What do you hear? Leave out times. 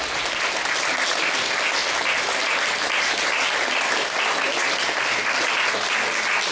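Audience applauding.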